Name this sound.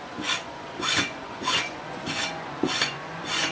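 metal scraping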